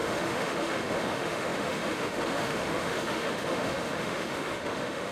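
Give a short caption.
Freight train's coal cars rolling past.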